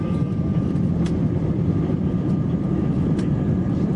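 Jet engines of an Airbus A320-family airliner running, heard inside the cabin while the plane rolls on the ground: a steady loud rumble with a steady whine over it, and a couple of brief rattles.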